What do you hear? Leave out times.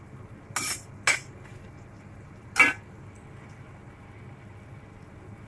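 A slotted metal spoon clinking and clanking against a stainless steel wok.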